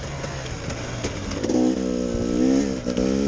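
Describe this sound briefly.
Enduro dirt bike engine revving as the rider works the throttle.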